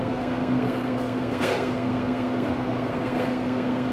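Steady room hum with a constant low tone, and one brief sharp noise about one and a half seconds in.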